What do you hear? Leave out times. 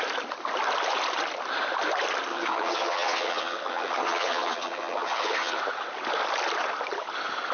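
Wading steps through shallow marsh water and tall reeds and grass.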